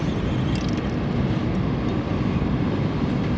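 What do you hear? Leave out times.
Steady low rumble of wind and moving water on an open boat, with a few faint clicks scattered through it.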